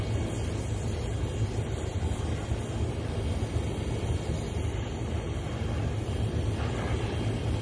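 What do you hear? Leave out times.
A brazing torch flame rushing steadily while copper refrigerant pipe is brazed, over a low steady hum.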